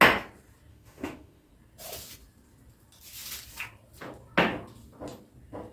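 Glass kitchen jars and their lids being handled and set down on a countertop: a series of separate knocks and clinks, the loudest just after the start, with a brief rustle in the middle.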